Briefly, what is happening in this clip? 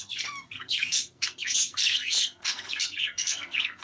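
Several budgerigars chattering in a cage: a dense, fast run of short chirps, squawks, clicks and warbles, the breeding-season chatter of budgies.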